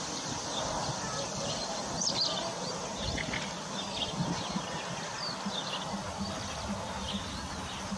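A flock of feral pigeons feeding on pavement: light taps and scuffles of beaks and feet, with short high bird chirps here and there over a steady outdoor hiss.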